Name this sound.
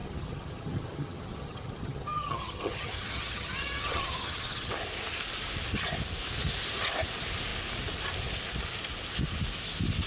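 frying food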